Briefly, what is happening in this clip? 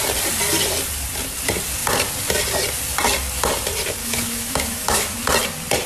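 Shallots, tomato and crab roe sizzling in hot oil in a wok, frying until fragrant, while a metal ladle stirs them, scraping and clinking against the wok in quick irregular strokes.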